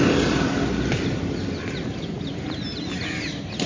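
A car passing close by, its engine hum fading over the first second, then birds chirping in the roadside trees: many short, quick calls.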